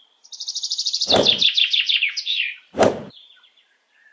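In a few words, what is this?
bird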